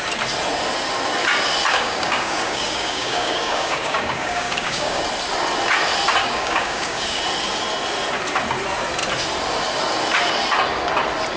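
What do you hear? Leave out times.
Victorian 1885 Gimson steam beam engines running together with a steady mechanical noise.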